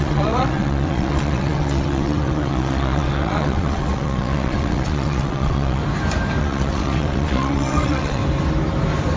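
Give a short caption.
Loud, steady crowd hubbub: many voices talking at once over a dense wash of hall noise, with no single voice standing out.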